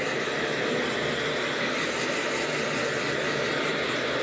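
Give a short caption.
Hair dryer running steadily: a constant rush of blown air with a steady high motor whine.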